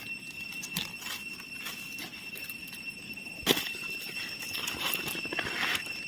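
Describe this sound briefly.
Dry leaf litter crackling and rustling as someone steps through it and pushes the leaves aside, with scattered sharp crackles.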